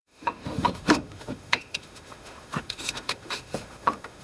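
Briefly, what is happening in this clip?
Irregular metallic clicks and knocks as a brake caliper and its bracket are handled and worked into place over a new disc rotor.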